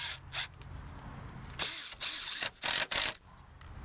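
A power drill driving a long screw into a 2x4 in short trigger bursts: two brief runs at the start, then four longer runs from about two seconds in, the last ones the loudest.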